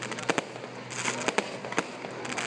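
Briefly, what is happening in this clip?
Aerial fireworks bursting overhead: many sharp bangs and crackles in quick, irregular succession, without a break.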